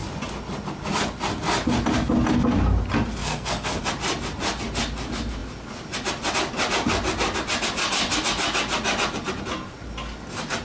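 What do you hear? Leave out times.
Paintbrush scrubbing paint onto a stretched canvas.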